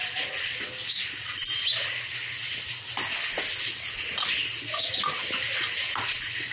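A steady faint hiss from a roti cooking on a tawa over a wood-fired clay stove, with scattered sharp clicks and clinks from bangled hands handling dough on a steel plate; one louder click a little under one and a half seconds in.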